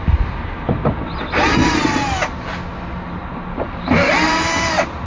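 Red cordless drill-driver run in two short bursts of about a second each, its motor whine spinning up and slowing, taking out the screws holding the cover of the coop door's control box. A few light knocks and clicks come before the first burst.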